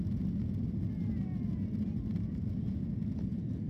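Jet airliner's engines and airframe heard from inside the passenger cabin as it rolls along the runway for take-off: a loud, steady low rumble.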